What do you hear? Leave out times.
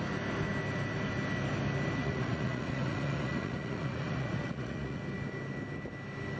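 New Holland combine harvester running while harvesting winter barley.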